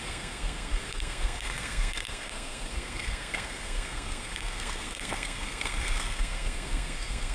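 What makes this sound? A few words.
fish splashing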